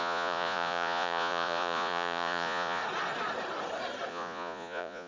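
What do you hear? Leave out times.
Sitcom audience laughing at a punchline.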